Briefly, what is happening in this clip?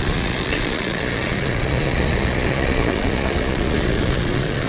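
Wind buffeting the microphone over small surf breaking and washing up the beach, a steady rushing noise throughout.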